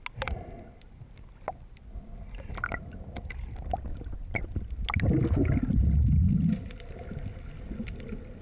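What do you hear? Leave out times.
Underwater water noise heard through an action camera's housing: a low murmur broken by scattered sharp clicks and several swelling gurgles of bubbles.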